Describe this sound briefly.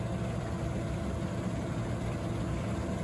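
Case IH 2388 Axial-Flow combine harvester running steadily while harvesting barley: its six-cylinder turbocharged Cummins diesel and threshing machinery give a constant low hum with a few steady higher tones.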